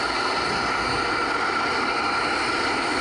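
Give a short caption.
Cutting torch burning with a steady loud hiss as it cuts off a seized pin that could not be driven out.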